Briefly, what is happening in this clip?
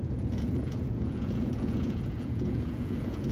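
Steady engine and road noise of a moving car, heard from inside the cabin.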